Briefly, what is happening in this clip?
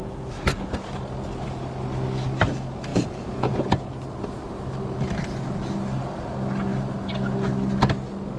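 A low motor hum with a steady pitch that fades in and out.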